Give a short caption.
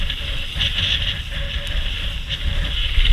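Mountain bike running fast down a packed-dirt trail: tyre rumble with frequent sharp jolts over bumps, wind on the microphone and a steady high hiss.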